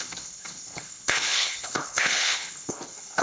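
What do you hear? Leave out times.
Brad nailer driving 1-inch brad nails into a plywood box frame.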